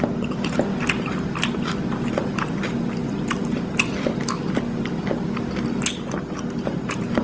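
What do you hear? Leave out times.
Crisp hard-shell corn taco being bitten and chewed close to the microphone: a dense, irregular stream of sharp crunches and crackles, over a steady low hum.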